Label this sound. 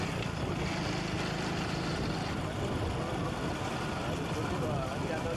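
vehicle engine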